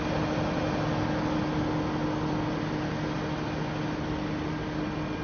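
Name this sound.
truck engine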